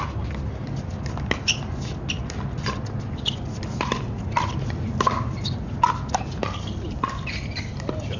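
Pickleball paddles striking a hard plastic ball in a fast doubles rally: a string of sharp pocks, roughly one or two a second, with ball bounces on the hard court in between. Under them runs a steady low rumble.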